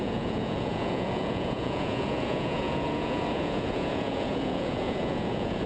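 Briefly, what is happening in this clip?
Ducati Hypermotard 796's air-cooled L-twin engine running at steady cruising speed under a constant rush of wind and road noise. The engine note shifts slightly up and down a few times with the throttle.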